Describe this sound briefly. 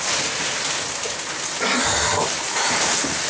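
Duvet and bedclothes rustling as a person sits up, throws back the covers and climbs out of bed.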